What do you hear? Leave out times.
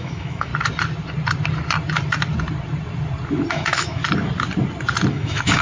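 Light clicks and taps at an irregular pace from a toy car being handled, over a low steady hum.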